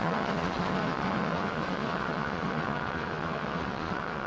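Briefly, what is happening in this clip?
Rolling-highway freight train, road lorries carried on low-floor wagons, passing close by.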